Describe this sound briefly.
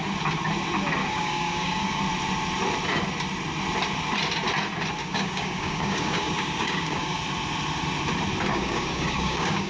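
Hitachi crawler excavator's diesel engine running steadily as the machine works its boom and bucket, with frequent sharp knocks and clanks from the bucket and arm.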